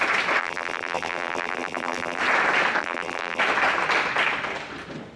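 An audience applauding. The clapping starts all at once, holds steady for about four seconds, then dies away.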